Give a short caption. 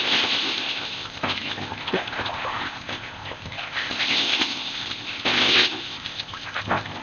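Water poured from a plastic jug over a goat on a slatted wooden stand, splashing and running off the boards.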